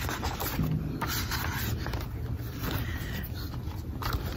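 A hardcover picture book being opened and its pages handled: faint paper rustles and a few soft clicks over a low steady rumble.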